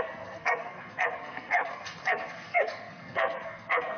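A dog barking over and over at a steady pace, about two barks a second, each bark short and dropping in pitch.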